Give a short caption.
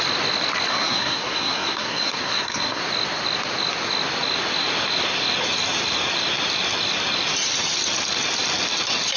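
A cricket chirping in a fast, even pulse over a steady hiss, with a few short knife clicks on a plastic lid.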